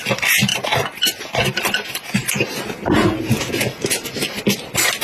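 Close-miked eating sounds: irregular chewing and slurping of noodles, with chopsticks clicking against the plate and one sharper click about two and a half seconds in.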